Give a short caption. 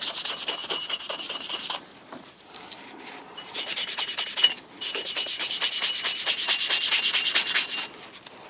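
A small brush scrubbed rapidly back and forth over a steel cold chisel, buffing in a pencil-graphite finish meant to protect it from rust. Three spells of fast rubbing strokes.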